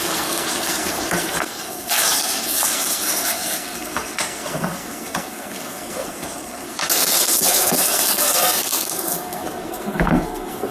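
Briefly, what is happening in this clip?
Octopus-and-chive pancake (buchujeon) frying in an oiled pan.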